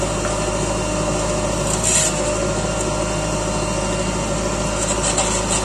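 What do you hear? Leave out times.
JCB 3DX Eco backhoe loader's diesel engine running steadily under load as the backhoe digs soil and dumps it into a tipper truck. A few short knocks and clanks from the bucket and the falling soil come through.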